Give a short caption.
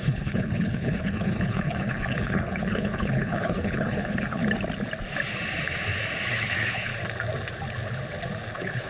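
Muffled underwater rumble picked up through a camera housing while scuba diving.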